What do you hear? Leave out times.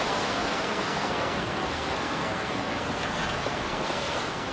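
Steady rush of river water flowing over rocks, with some wind on the microphone.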